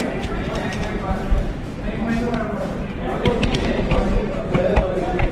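Indistinct conversation at a restaurant table, with a few sharp clinks of cutlery on plates.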